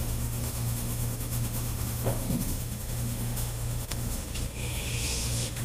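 A pencil scratching and rubbing on paper as it shades over oil pastel, in short strokes, with a denser stretch of strokes about four and a half seconds in. A steady low hum runs underneath.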